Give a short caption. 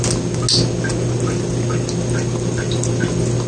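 Ferret licking paste from the tip of a squeeze tube.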